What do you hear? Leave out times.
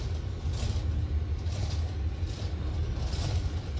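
Inside a Wright StreetLite single-decker bus, heard from a passenger seat: a steady low engine and road rumble.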